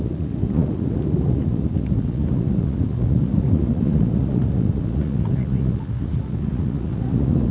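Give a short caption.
Wind buffeting an outdoor camcorder microphone: a steady low rumble that swells and eases.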